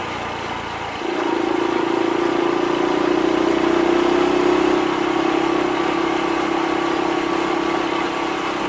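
Honda Super Cub 50's carburetted air-cooled four-stroke single-cylinder engine running under way. It is a little quieter at first, then about a second in it grows louder as the throttle opens and holds a steady note while cruising.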